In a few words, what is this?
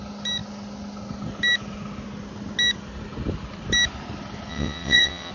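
remote controller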